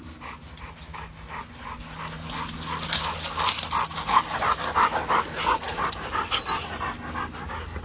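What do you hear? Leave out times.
Dogs, a young black Labrador among them, panting hard after running for a fetched ball.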